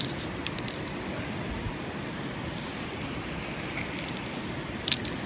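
Salt being shaken onto a piece of raw meat: two short crackly rattles, one right at the start and one about four and a half seconds in, over the steady rush of a river.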